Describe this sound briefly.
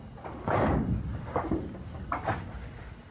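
Sheet-steel pool wall panel being handled and set against the old pool wall.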